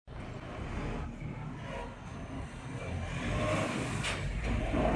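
After a brief silence, the engine of a 4YZ-4Y four-row corn harvester runs as the machine drives, growing a little louder, with a rising whine in the last couple of seconds.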